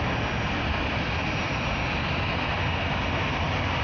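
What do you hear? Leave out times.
Airbus A319 jet engines running at taxi power: a steady whine and rush of air that grows gradually louder.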